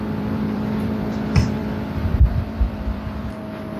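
Steady low hum, with a click and a few dull thumps in the middle, the loudest about two and a half seconds in.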